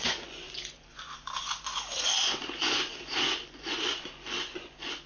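Crunching and chewing of CoFresh Jalapeno Grills potato crisps, with irregular crackles of the crisp snack breaking between the teeth.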